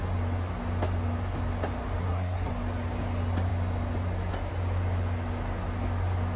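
Diesel locomotive engine running steadily, a deep constant hum with a few faint clicks.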